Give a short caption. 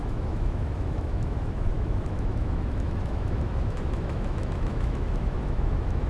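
Steady rainfall, an even hiss of countless drops.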